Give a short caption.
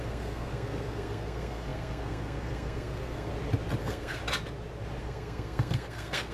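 Cleaver chopping through smoked sausage onto a plastic cutting board.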